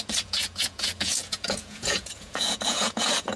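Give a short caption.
A hand trowel scraping and smoothing a bed of deck mud (sand-and-cement dry pack) on a shower floor, in rapid rasping strokes that come in runs.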